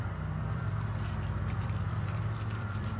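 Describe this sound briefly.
Pressure washer running steadily with its pump free-flowing, water rushing and spattering from the hose.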